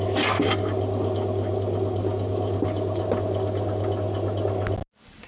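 A steady low electrical hum with a few faint clicks, cutting off abruptly about five seconds in to near silence.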